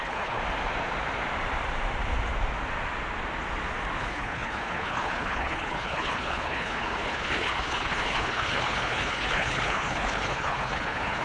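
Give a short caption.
Airbus A350-900's Rolls-Royce Trent XWB jet engines, heard at a distance as the airliner lands and rolls out along the runway.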